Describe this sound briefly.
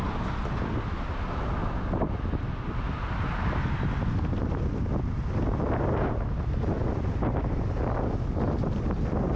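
Wind buffeting the microphone of a camera on a moving car, over a steady low rumble of the car driving on the road.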